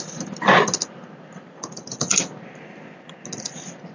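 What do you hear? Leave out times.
Typing on a computer keyboard.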